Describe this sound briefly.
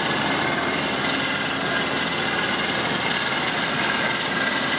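John Deere 9750 STS combine harvester and a tractor towing a chaser bin running side by side while harvesting and unloading on the move: a loud, steady engine and machinery drone.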